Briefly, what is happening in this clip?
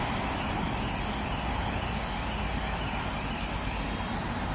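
Steady rumble of distant road traffic.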